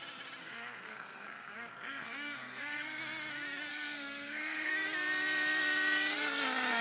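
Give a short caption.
Small two-stroke nitro engines of radio-controlled cars, an HPI Savage X monster truck and an Ansmann Virus buggy, running hard with their pitch rising and falling as they accelerate and back off.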